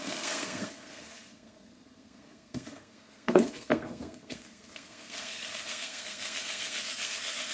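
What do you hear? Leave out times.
Chopped charcoal rattling and sifting in a wooden-framed sieve shaken back and forth, the fines falling through.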